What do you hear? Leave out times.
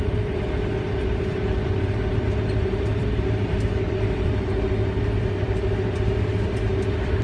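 Combine harvester running steadily while cutting wheat, heard from inside the cab: a constant engine and machinery drone with a steady hum and low rumble.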